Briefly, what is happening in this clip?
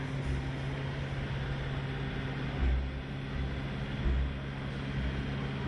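A steady low machine hum holding a few pitched tones.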